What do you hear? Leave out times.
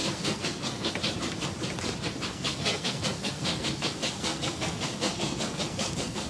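Reading T-1 class 4-8-4 steam locomotive No. 2102 running under steam.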